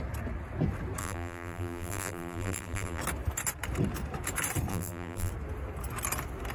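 Scattered sharp metallic clinks and clatters of hand tools being handled, over a steady low rumble.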